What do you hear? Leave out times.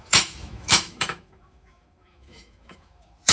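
Hand hammer striking a steel bar on a steel post anvil, forging the hooked end of a crowbar.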